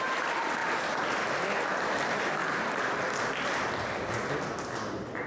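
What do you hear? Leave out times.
Audience applauding.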